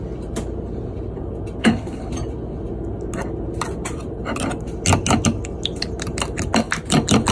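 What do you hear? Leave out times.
Metal spoon clinking against the side of a bowl in quick runs of strokes while beating an egg into thick banana, rice and quinoa pancake batter. The runs start and stop several times, with short pauses between them.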